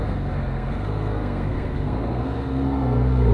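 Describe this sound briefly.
Benelli TRK 502X motorcycle's parallel-twin engine climbing a steep hill road at a steady low drone.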